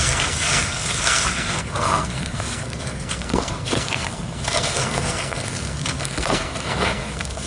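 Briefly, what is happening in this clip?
Bare hands squeezing and crumbling a wet ball of charcoal sand and cement in a basin of slurry water: gritty crunching and wet squishing.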